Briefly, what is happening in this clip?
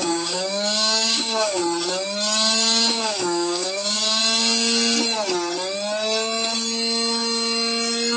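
Small DC motor of a homemade mini PCB drill press spinning a fine drill bit with a steady whine.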